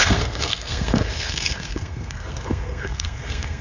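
Footsteps and rustling in dry leaves and dead plant stalks: a few sharp crunches in the first second or so, then faint scattered rustles.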